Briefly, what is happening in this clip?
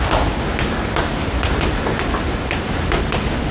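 Chalk writing on a blackboard.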